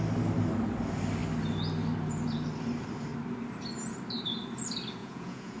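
Several short, high chirps of small songbirds played back from a bird video on a computer, over a low steady hum.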